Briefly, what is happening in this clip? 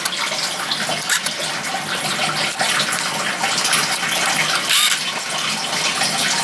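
Steady rush of running aquarium water.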